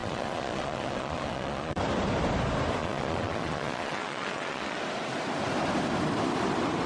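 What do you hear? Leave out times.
Small ocean waves breaking and washing up a shelly beach, the surf swelling and easing as each wave comes in.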